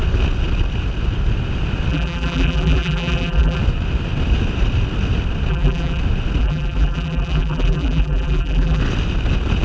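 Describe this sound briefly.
Steady rush of wind across a GoPro microphone at road speed on a Kawasaki Ninja 500R, with the bike's parallel-twin engine running underneath.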